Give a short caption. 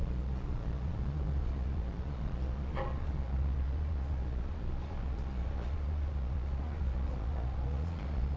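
Downtown street traffic: a steady low rumble of vehicle engines and tyres.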